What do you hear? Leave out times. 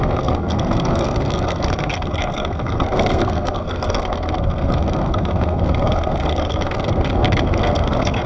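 Devinci Wilson downhill mountain bike riding fast down a rocky dirt trail: tyres crunching over gravel and stones, with many sharp rattles from the bike and wind rushing over the microphone.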